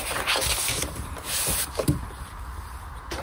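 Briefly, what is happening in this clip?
Pages of a large-format art book turned by hand: faint paper rustling and sliding.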